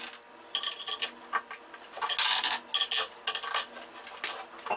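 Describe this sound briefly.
Scattered knocks, taps and bumps of plywood panels and a small electric motor being handled and set in place on a plywood bench top.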